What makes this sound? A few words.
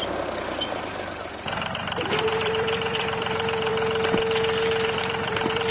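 tractor engine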